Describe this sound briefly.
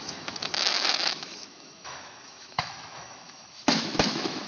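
Aerial firework shells bursting overhead.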